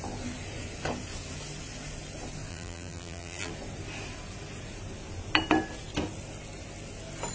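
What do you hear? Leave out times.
Wooden spatula scraping and knocking against a non-stick wok as fried pitha are turned and lifted out, with a low sizzle of the pan. A few separate sharp knocks.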